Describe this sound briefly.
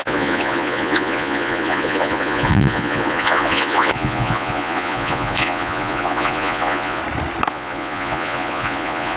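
Shallow rocky stream running and trickling over stones, with a spell of louder splashing late on as feet move in the water.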